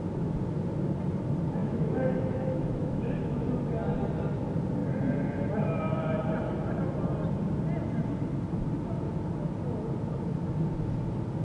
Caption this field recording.
The ambiance of deep night, silent city noise, some (drunk?) french men approaching under the building passage and proceeding further in the distance. Nice morphing of ambiance from the distance, under the passage, echoes in the square. Recorded with Zoom H4